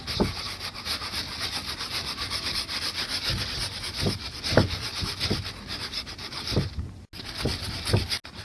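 Rapid, scratchy rubbing strokes against a surface, with a few dull knocks among them, thinning out after about seven seconds and faint after about eight and a half.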